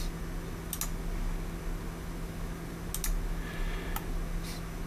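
A few sharp clicks of a computer mouse, a second or two apart, over a faint steady low hum.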